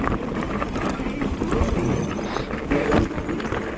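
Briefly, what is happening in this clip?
E-mountain bike on a rocky track: steady crunching and rattling of tyres and frame over loose stones, with scattered sharp knocks.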